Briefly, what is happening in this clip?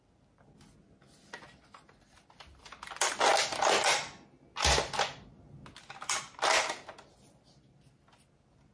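Plastic toy foam-dart blasters being handled, loaded and fired.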